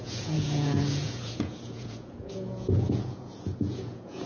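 A gloved hand rubbing flour across rolled pie dough on a wooden board, then one sharp wooden knock about three seconds in as the wooden rolling pin meets the board, followed by a few lighter knocks.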